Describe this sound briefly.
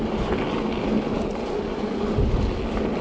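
Riding noise from a bicycle rolling along a path: steady tyre hum with wind buffeting the microphone.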